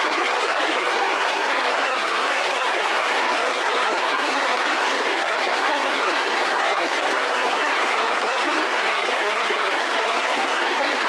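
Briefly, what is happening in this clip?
A river flowing with a faint, steady rush of water.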